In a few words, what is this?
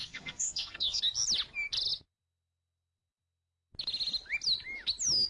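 canary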